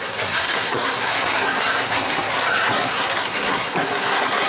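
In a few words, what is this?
knocks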